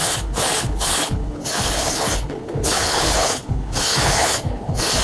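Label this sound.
spray can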